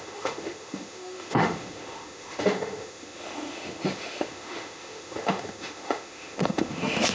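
Scattered soft knocks and clicks of handling, with a louder knock about one and a half seconds in and another near the end.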